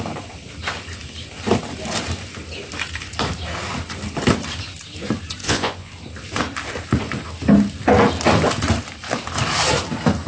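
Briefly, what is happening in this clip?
Scissors snipping through cardboard and packing tape, with rustling and crinkling of the packaging as it is pulled open.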